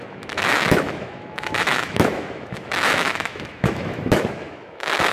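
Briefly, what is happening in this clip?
Aerial fireworks bursting overhead.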